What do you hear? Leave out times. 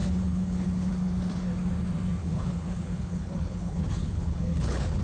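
2018 Blue Bird Vision school bus under way, heard from inside the cabin: a steady low engine and road drone with a constant hum.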